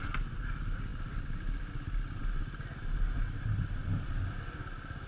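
Trail motorcycle engines: one ticking over close by, and another bike's engine fading as it rides off down the track. A single click about half a second in.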